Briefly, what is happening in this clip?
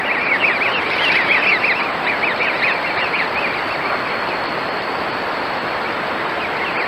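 Canada goose goslings peeping.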